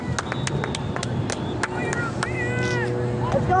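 Sideline sounds at a youth soccer game: scattered sharp clicks and taps, distant shouted calls from the field about two seconds in, and a steady low hum. Near the end a spectator close by starts shouting "Go, let's go."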